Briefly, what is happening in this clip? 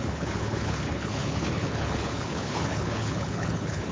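Wind buffeting the microphone, with small waves splashing against the rocks at the foot of a seawall.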